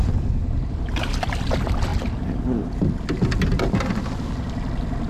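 A hooked pike thrashing and splashing at the water's surface as it is drawn in, in three bouts of splashing over a steady low rumble.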